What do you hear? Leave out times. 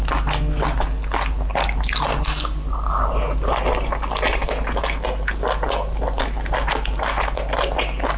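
Close-miked eating of steamed dumplings: a continuous run of biting, wet chewing and mouth smacks, with many small irregular clicks.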